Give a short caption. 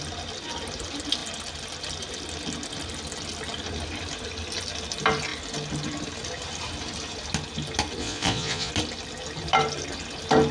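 Thick curry being stirred with a wooden spoon in a metal pot, soft and wet, with sharp knocks of the spoon against the pot.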